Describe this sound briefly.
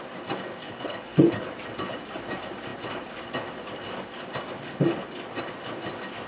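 Miele W3033 front-loading washing machine drum tumbling a wet, sudsy cotton blanket in the wash: water sloshing and splashing.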